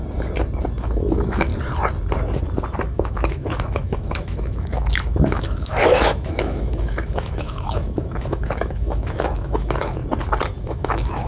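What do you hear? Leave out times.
Close-miked eating sounds of a person chewing and biting mouthfuls of rice and meat, with crunches and a steady run of small wet mouth clicks.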